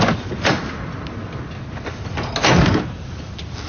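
A door being opened and pulled shut: a short noise and a sharp click in the first second, then a louder thud as it closes nearly three seconds in.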